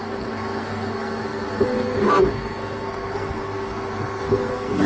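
Creality Ender 3 V3 KE 3D printer mapping its bed during auto-levelling: a steady faint hum, with two short whirs as the stepper motors move the print head to the next probe point. A brief louder noise sounds about two seconds in.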